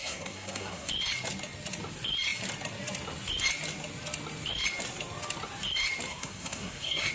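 Automatic face mask earloop welding machine running, repeating a clack and a short rising-then-falling squeal about once a second, one cycle per mask, over a steady mechanical hum.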